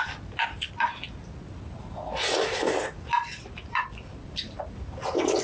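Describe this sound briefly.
A woman slurping seaweed soup (miyeokguk) off a spoon: three long slurps.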